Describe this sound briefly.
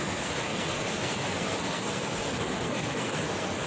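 Small ocean waves breaking and washing in over rocks and coarse coral pebbles on the shore.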